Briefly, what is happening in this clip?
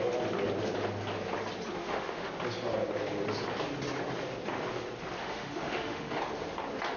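Indistinct talk of several people walking through a stone tunnel, with scattered footsteps.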